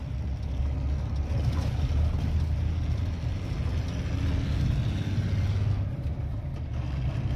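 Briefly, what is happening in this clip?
Truck's engine running under way, a steady low rumble, with frequent knocks and rattles as it drives over a potholed road.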